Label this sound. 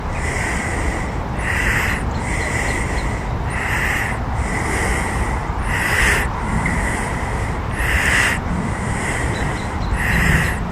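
breathing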